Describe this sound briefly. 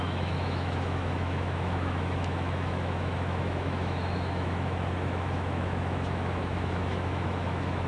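Steady outdoor rumble with an even hiss over it, unchanging in level, with a few faint short chirps.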